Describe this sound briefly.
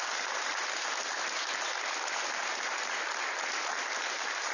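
A group of a few dozen people applauding, an even, dense clapping that holds steady.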